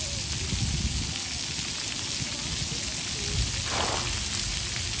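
Splash pad water jets spraying and falling onto the wet play surface, a steady hiss, with faint children's voices in the distance.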